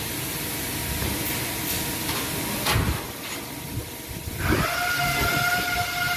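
Sheet-metal workshop machinery: a steady hissing hum with one sharp knock about three seconds in. Near the end a machine whine of several tones starts, rising briefly and then holding steady.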